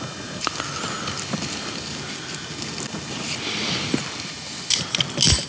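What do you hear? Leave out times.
Metal bar clamps being handled and tightened on a glued wooden box.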